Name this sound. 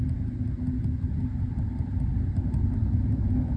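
pen on paper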